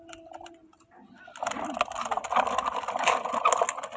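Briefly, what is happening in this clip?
Gritty scraping and crunching as a hollow clay brick is handled and laid into a plastic toy dump truck's bed, in several stretches with quieter gaps and a few sharp knocks between.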